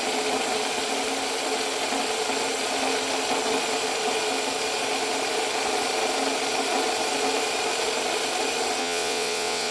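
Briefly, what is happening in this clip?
Electric drill running steadily with a core bit grinding a hole into granite, a constant motor whine over gritty stone grinding.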